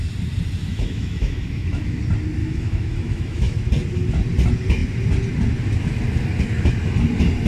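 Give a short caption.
JR Kyushu 787-series electric express train pulling away from the platform: a heavy low rumble with a rising whine as it gathers speed, and wheels clacking over rail joints.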